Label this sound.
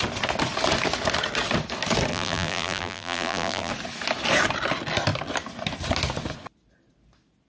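handling noise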